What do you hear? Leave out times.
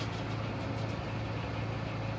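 Frick circular sawmill running with a steady low drone.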